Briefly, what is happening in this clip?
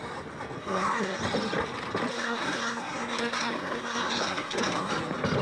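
Radio-controlled scale monster trucks racing over a dirt track: their motors and drivetrains whirring and their tyres scrabbling on the dirt.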